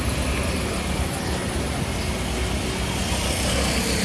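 Road traffic running past: motor vehicle engines and tyres give a steady low rumble, with one engine growing louder near the end.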